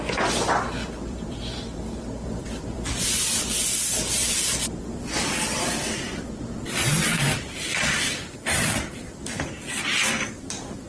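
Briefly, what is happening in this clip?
Crayon scribbling quickly back and forth on paper laid over cardboard.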